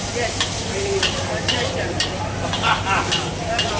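Char koay teow being stir-fried in a wok: a metal spatula and ladle scrape and clank against the wok about twice a second over a steady sizzle and a low hum.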